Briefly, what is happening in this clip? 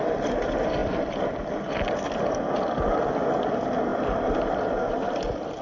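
A 1/10-scale RC crawler with a brushed motor drives over dirt and rock. Its motor and gears run steadily, with a few sharp clicks from the tyres on stones.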